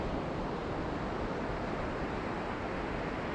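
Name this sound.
ocean waves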